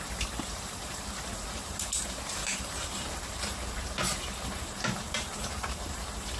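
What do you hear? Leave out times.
Pork ribs simmering in broth in a pan on a portable gas stove, with irregular sharp clicks of metal tongs, kitchen scissors and chopsticks against the pan.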